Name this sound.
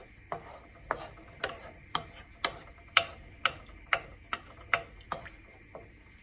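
spatula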